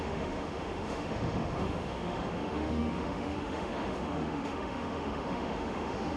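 Steady hum and rumble on board a stationary 7th-generation VVVF Hong Kong tram, mixed with the noise of road traffic moving close by.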